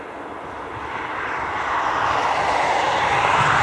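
Steady rushing vehicle noise with a low rumble beneath, swelling over a few seconds to its loudest near the end, then easing.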